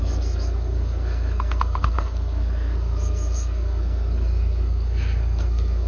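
Steady low rumble, with a quick run of about five short, high chirps about one and a half seconds in.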